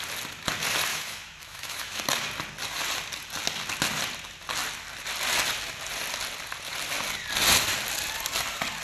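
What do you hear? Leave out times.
Plastic mailer bag and bubble wrap crinkling and crackling continuously as a parcel is torn open and handled, with foil sachets rustling inside.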